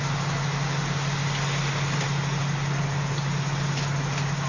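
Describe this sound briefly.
Fire engine's diesel engine running at a steady idle, a constant low hum.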